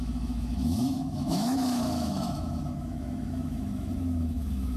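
Chevrolet Corvette C6 V8 with aftermarket headers idling through its quad exhaust, given a short burst of revs about a second in that falls back to idle by about two and a half seconds.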